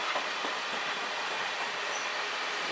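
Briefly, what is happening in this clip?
Circus train passenger cars rolling past, their wheels clicking steadily over the rails.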